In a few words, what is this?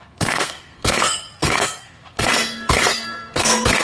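carbine gunfire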